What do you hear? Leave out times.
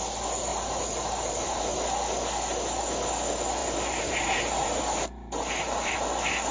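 Gravity-feed airbrush spraying primer with a steady hiss of air and paint. The spray stops briefly several times and starts again.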